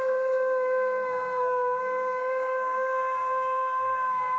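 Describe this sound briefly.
Civil-defence siren holding one long steady tone, sounded as the W-Hour commemorative alarm.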